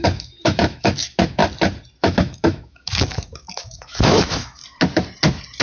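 A clear plastic container of coloured art sand shaken hard by hand: a fast, irregular run of knocks and rattles, about five a second, with one louder rushing jolt about four seconds in.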